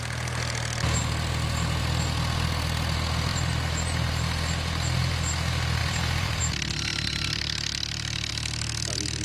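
Engine running steadily at low revs, a deep even hum. Its sound changes abruptly about half a second in and again about six and a half seconds in.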